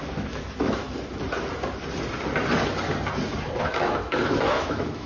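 Cardboard box and packaging being handled: uneven rustling and scraping with a few light knocks as vacuum parts are set into the box and lifted out.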